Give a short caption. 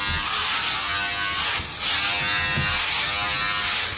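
Electric hair clippers buzzing steadily as they shave a head of hair.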